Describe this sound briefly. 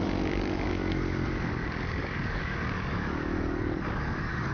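Enduro motorcycle engine running under way, revving up and down repeatedly as it is ridden.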